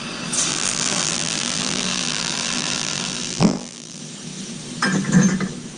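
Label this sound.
torch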